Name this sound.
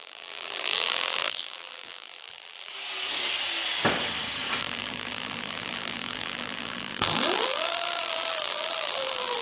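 angle grinder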